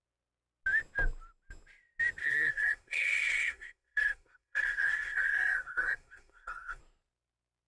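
A man whistling a short tune close to a microphone, a string of clear high notes with breathy hiss, one note held for about a second near the middle. It starts about a second in.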